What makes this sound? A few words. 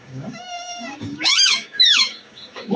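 parakeet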